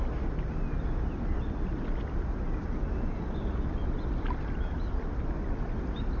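Steady low rumbling outdoor noise with no clear pattern, with a few faint short chirps over it.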